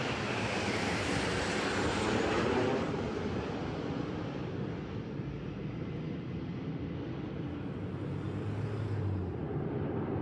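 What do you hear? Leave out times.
Formation of jet aircraft flying past overhead.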